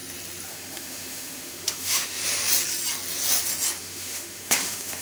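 Metal spatula scraping and pressing a paratha on a hot tawa, several strokes about one and a half to three and a half seconds in, then a sharp tap of the spatula about four and a half seconds in, over a faint sizzle of the frying paratha.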